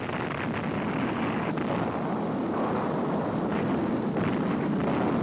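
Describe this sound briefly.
Long rumbling roar of a dynamite rock blast and the shattered rock cascading down the canyon wall.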